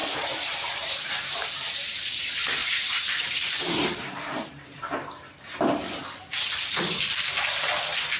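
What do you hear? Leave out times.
Water being poured and splashed.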